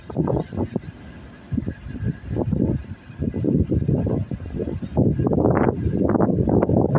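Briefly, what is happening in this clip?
Wind buffeting the phone's microphone in gusts, a loud, uneven rumble that surges and eases with crackling spikes.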